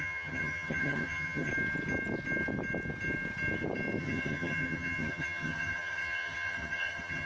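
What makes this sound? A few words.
crossing bell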